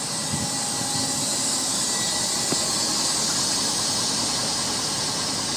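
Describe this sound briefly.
Steady hiss of compressed air escaping from the air system of an aluminium end dump trailer on air-ride suspension.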